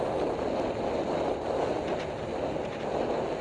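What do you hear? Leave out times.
Yamaha Grizzly ATV's engine running at a steady pace under way, with only small swells in level.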